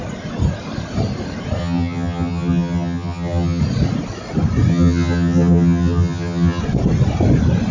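Wind buffeting the microphone over the hiss of low surf washing onto the sand, the gusts growing stronger from about four and a half seconds in.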